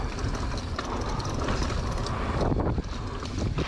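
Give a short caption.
Steady wind rush on the microphone over the rumble and rattle of a mountain bike rolling fast down a dirt trail.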